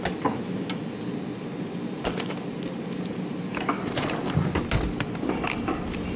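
Scattered sharp clicks and light metallic knocks as a small metal object is handled on a wooden counter, the loudest knock about four and a half seconds in, over a steady low room hum. A low rumble swells near the end.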